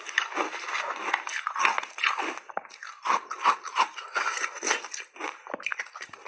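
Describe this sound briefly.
Close-up crunching and chewing of hard frozen layered ice coated in milk powder, a dense run of sharp crackling crunches one after another.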